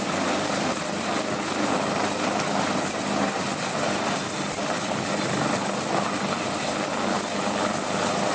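Air-ambulance turbine helicopter running on the helipad after landing: a steady, loud rotor and engine noise with a constant high-pitched whine.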